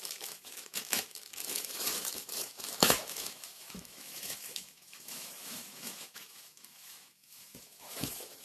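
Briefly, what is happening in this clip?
Clear plastic polybag around a folded garment crinkling and rustling as it is handled, with several sharper crackles.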